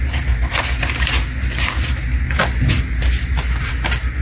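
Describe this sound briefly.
US paper banknotes being flicked through and sorted by hand: a faint, irregular stream of crisp paper flicks and rustles as bills are peeled off the stack and laid down.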